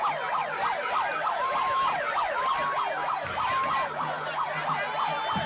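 Siren sounding in quick, overlapping rising-and-falling sweeps, broken by a few brief held notes.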